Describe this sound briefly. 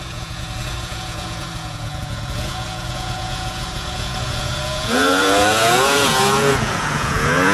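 Two-stroke snowmobile engines running steadily.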